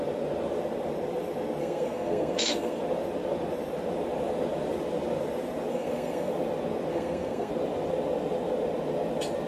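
A steady rushing hum from the shop, with a sharp metal clink about two and a half seconds in and a fainter one near the end, as a hammer is handled at a steel guillotine tool.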